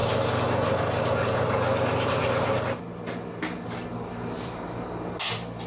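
Teeth being brushed with a toothbrush, a rapid steady scrubbing, for about three seconds. Then a door handle and latch click twice near the end, the first click the loudest.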